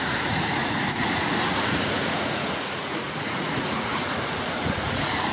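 Small waves breaking and washing up onto a sandy beach: a steady rush of surf.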